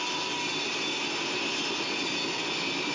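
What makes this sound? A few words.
table saw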